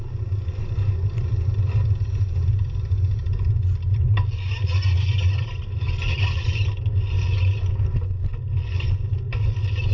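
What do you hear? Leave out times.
Steady low rumble of a road bike rolling over city pavement, picked up by a camera fixed to the bike.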